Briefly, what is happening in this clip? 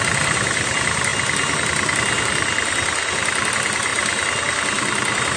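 Belt-driven power-sprayer plunger pump running steadily at speed, with a fast, even mechanical pulsing, just after its V-packings were replaced and with no more leaking.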